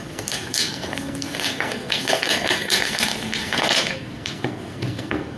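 Clear protective plastic film peeled off a smartphone's screen, crinkling in a run of quick crackles that stops about four seconds in, followed by a few faint ticks.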